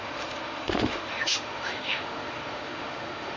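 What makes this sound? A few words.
handling noise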